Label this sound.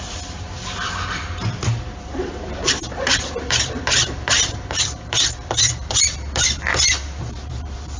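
file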